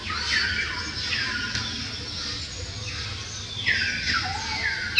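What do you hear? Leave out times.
Birds calling.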